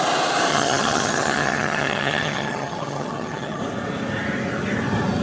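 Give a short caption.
Turbine engines of a large radio-controlled F-4 Phantom model jet running as it rolls along the runway: a steady jet roar with a thin high whine that slowly rises and falls in pitch.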